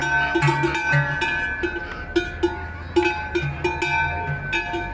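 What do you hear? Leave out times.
Large cowbells hung on walking cows' necks, several clanging at once in an uneven swinging rhythm with each step, each strike ringing on.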